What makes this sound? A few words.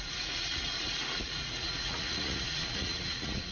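steam locomotive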